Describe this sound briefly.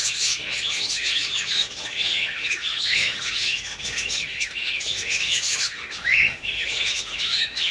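Caged Alexandrine parakeets chirping and squawking in a dense, unbroken chatter of short calls.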